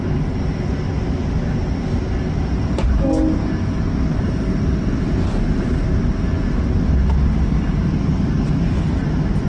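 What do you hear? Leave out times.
Sounder commuter train heard from inside a Bombardier bilevel cab car: a steady rolling rumble.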